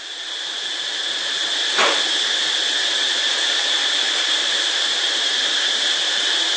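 Steady high-pitched background hiss, fading in at the start, with a short click about one and a half seconds in and a fainter one near the end.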